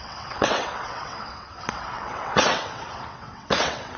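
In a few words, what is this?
fireworks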